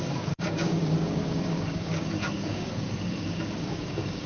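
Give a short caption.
A steady low hum, with faint light ticks and scrapes from a thin wire rod being poked down into the tubes of a truck radiator core to clear the blocked passages.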